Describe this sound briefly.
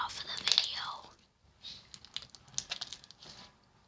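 Close whispering comes in several bursts with quiet stretches between them, over the sticky sounds of a lump of pink slime being squeezed and poked by hand.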